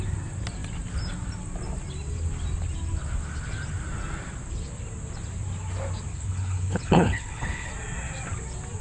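Chickens clucking and a rooster crowing in the distance, faint, with a brief louder thump about seven seconds in.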